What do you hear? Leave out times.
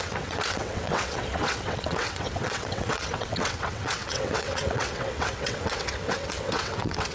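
Close-miked chewing of a frozen passionfruit coated in black and white sesame seeds: a fast, irregular run of crisp crunches and crackles.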